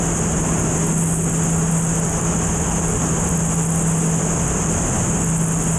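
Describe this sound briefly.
Single-engine propeller aircraft in cruise: a steady engine and propeller drone with one low hum, mixed with wind rushing over an outside-mounted microphone.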